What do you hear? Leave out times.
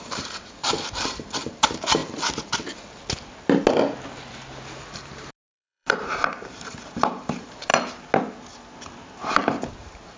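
Cling film pulled from its roll and crinkled over a glass bowl. After a short break, a chef's knife chops peeled raw potatoes into chunks on a wooden cutting board.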